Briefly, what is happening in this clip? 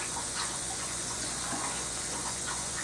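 Bristle brush dabbing and dragging oil paint on a painting panel: a string of soft, irregular little ticks and scrapes over a steady low hum and hiss.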